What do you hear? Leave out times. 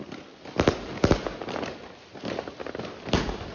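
Redwire 'Redhead Willow' firework cake firing.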